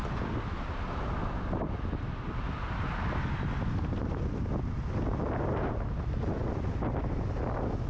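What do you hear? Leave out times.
Wind buffeting the microphone of a camera on a moving car, over a steady low rumble of the car driving on the road.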